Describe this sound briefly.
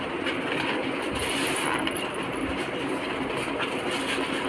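Gift-wrap paper and a cardboard box being handled and unwrapped, crinkling.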